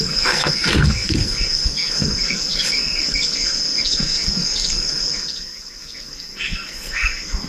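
Steady high insect buzz, with a run of short, quickly repeated chirps from a bird, about three or four a second, that comes back near the end. Two short knocks about half a second in.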